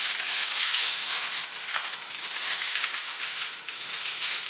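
Plastic bags crinkling and rustling as cookies are packed into a Ziploc bag, a dense continuous crackle that eases off near the end.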